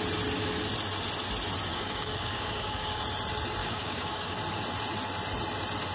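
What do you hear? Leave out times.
Proto-Trak CNC lathe single-point threading an ACME thread in 4140 steel: steady spindle and cutting noise under an even hiss of spray-mist coolant.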